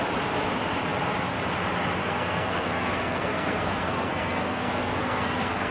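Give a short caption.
Diesel locomotive engine working steadily as the train gets under way, heard from a carriage window just behind it over a constant rushing noise.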